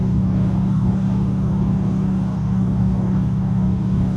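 Steady drone of an AT-6 Texan's Pratt & Whitney R-1340 nine-cylinder radial engine heard from inside the cockpit in cruising flight, even in pitch and level throughout.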